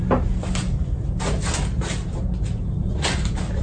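A few scattered light clicks and knocks from a plastic motorcycle windscreen and its mounting hardware being handled, over a steady low hum.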